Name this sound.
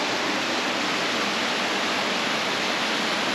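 waterfall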